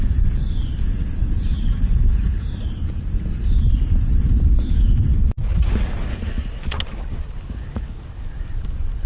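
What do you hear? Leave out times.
Wind buffeting the microphone with a low rumble, with water moving against a fishing kayak's hull and a few sharp clicks.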